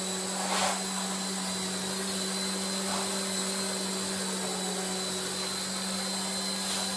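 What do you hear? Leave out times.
Small coaxial RC toy helicopter hovering indoors, its electric motors and twin rotors giving a steady whirring hum at an even pitch.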